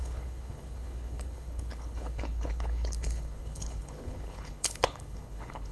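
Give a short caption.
Close-miked eating of ayam geprek (smashed fried chicken) by hand: bites and chewing, with many small sharp irregular mouth clicks.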